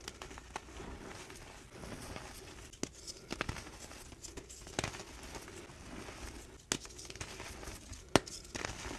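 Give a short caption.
Reformed gym chalk crushed and crumbled by hand, with many irregular sharp crackles and snaps as pieces break. These mix with the softer crunch of hands working through loose chalk powder.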